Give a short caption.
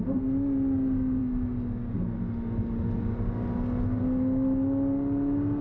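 Chevrolet Corvette C8 Z06's flat-plane-crank V8 pulling through the gears on the road.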